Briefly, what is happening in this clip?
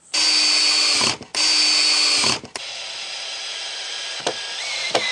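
Cordless drill boring pocket holes in 1/2-inch plywood through a pocket-hole jig.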